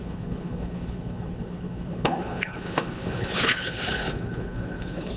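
Smartmatic VCM ballot scanner's feed mechanism trying to push a ballot back out: a sharp click, then a thin whine of about three seconds with a rattle of paper midway and a smaller click near the end, over a steady low hum. The return fails on a paper jam.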